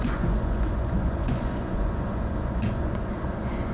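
A few faint computer mouse clicks, spaced irregularly over near-silent room tone.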